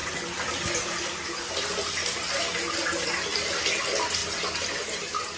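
Water running steadily into a hot-spring bath, a continuous splashing flow that fades out near the end.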